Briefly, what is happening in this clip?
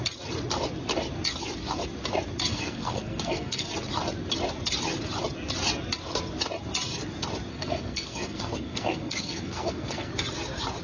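Long-handled metal spatula stirring peanuts through thick molten jaggery in a large iron wok: continual irregular scraping and clinking of metal on the pan as the peanuts are coated for chikki.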